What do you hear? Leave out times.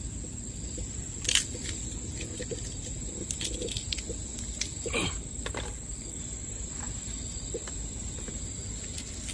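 Open wood fire under a cooking pot crackling steadily, with scattered sharp pops and snaps, over a faint steady high-pitched whine.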